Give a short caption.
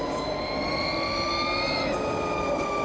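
2020 Harley-Davidson LiveWire electric motorcycle's drivetrain whining in several tones at once that rise and fall in pitch as the bike speeds up and slows through the curves, over wind and tyre noise.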